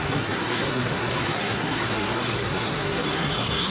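Steady background hiss of room noise, with faint strokes of a marker writing on a whiteboard.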